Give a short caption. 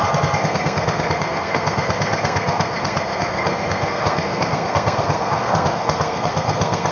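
An engine running steadily, with a rapid, even beat of firing pulses.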